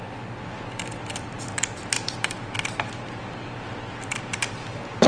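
Scissors snipping through sheet material, a scattering of short sharp snips, then a louder knock near the end.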